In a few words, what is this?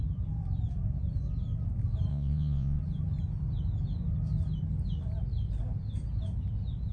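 birds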